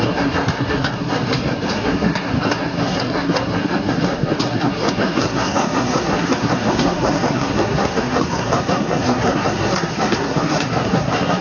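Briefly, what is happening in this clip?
Steam-hauled passenger train on the move, heard from an open carriage window: a steady rumble with a rapid clatter of the coach's wheels on the track, and the steam locomotive's exhaust working ahead.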